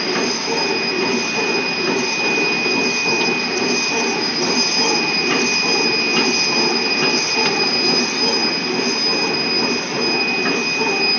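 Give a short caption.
Automatic candle printing machine running steadily.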